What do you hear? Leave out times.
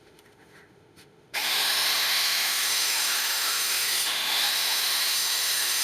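Light scattered clicks and knocks.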